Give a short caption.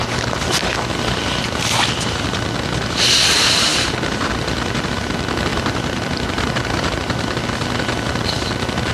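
Steady low rumble of background noise with objects being handled on an altar.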